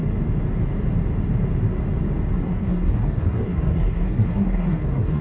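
Truck's diesel engine and road noise heard from inside the cab while driving slowly: a steady low rumble.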